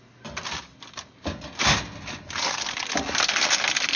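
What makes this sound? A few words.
chip bag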